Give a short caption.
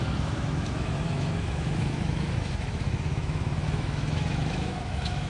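Roadside traffic: motorcycles and a van passing.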